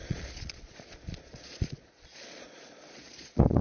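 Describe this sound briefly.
Footsteps pushing through dry, dead bracken: steady irregular crackling and crunching of brittle stems and leaves.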